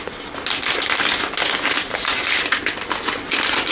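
Crinkling and rustling of a thin translucent protective wrapping sleeve as a DJI Osmo Pocket 3 camera is worked out of it by hand, in irregular bursts that are busiest near the end.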